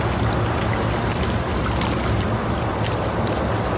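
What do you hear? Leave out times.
Steady outdoor wash of wind and small waves lapping along the shore, with a few faint scattered clicks.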